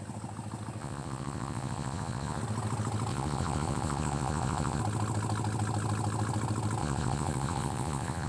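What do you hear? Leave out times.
1951 Ford Custom convertible street rod's engine idling steadily, still early in its warm-up after a cold start, heard at its chrome exhaust tip.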